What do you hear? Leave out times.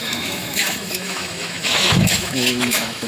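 People's voices talking and calling.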